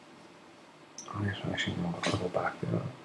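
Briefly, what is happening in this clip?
A few faint, sharp computer mouse clicks.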